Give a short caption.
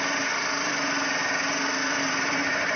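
Homemade table saw cutting a tenon in a board held upright in a sliding jig.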